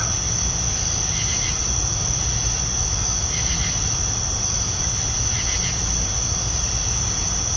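Steady, unbroken high-pitched trilling of a chorus of night insects. The freshly emerged cicadas on the door are silent; this is the insects singing in the surrounding yard.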